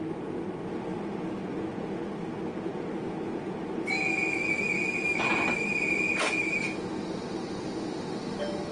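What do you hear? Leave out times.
Train running at speed, heard from inside the driver's cab: a steady low running hum.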